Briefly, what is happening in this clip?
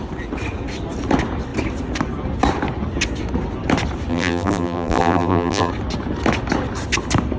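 Tennis ball struck back and forth in a baseline rally on a hard court.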